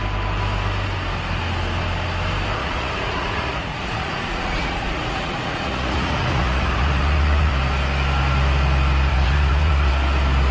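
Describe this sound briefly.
Farm tractor's diesel engine running under load as its front loader lifts and moves square straw bales, the low engine note shifting up and down several times as it works.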